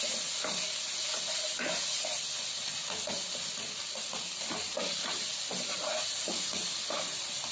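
Onion-tomato masala with ground spices sizzling steadily as it fries in oil in a nonstick pan, while a wooden spatula stirs and scrapes it with frequent short, irregular taps. This is the bhuna stage, the spices being fried down in the oil.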